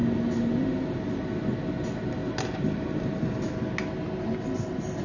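Two short, sharp clicks about a second and a half apart over a steady low electrical hum.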